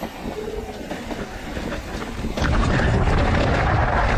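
Mountain bike rolling down a rough dirt-and-rock trail: tyres rumbling over the ground and the bike rattling, getting clearly louder about two and a half seconds in.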